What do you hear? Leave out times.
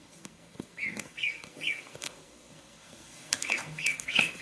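Mallard duckling peeping: quick, high peeps in short runs of two to four, repeated over and over, the insistent crying the uploader says this duckling makes constantly. A few knocks come between the runs.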